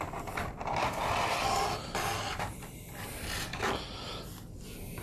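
Clear plastic blister tray crinkling and scraping while an action figure is worked out of it, with one sharp plastic click about four seconds in.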